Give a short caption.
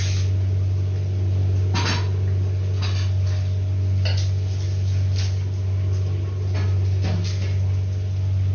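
Potatoes being peeled by hand and dropped into a metal pot: about a dozen short clicks and clinks of knives and potatoes against the pot and plates, over a steady low hum.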